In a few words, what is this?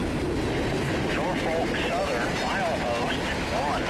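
freight train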